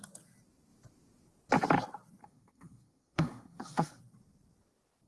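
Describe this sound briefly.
Scattered clicks and knocks from computer keyboard and mouse use.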